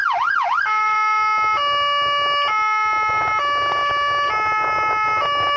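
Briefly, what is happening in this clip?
Fire engine siren run through its tones on a MAN TGM rescue-firefighting truck.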